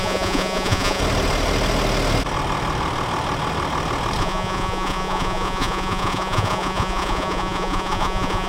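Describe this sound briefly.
Parked police crime-scene van's engine idling steadily.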